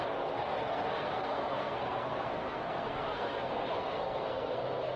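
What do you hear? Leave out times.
Heritage passenger carriages rolling past on steel rails.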